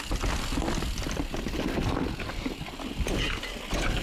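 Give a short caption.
Mountain bike riding down a rough, rooty trail: tyre noise on dirt with frequent knocks and rattles as the wheels strike roots and bumps.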